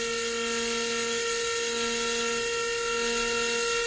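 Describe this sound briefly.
Bedini recovery-circuit pulse motor spinning at close to 30,000 rpm, giving a high steady whine.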